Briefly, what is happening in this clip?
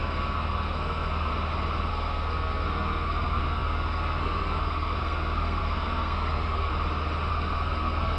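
Cessna 150's four-cylinder Continental O-200 engine and propeller in flight, a steady, unchanging drone heard inside the cockpit, mixed with the hiss of rushing air.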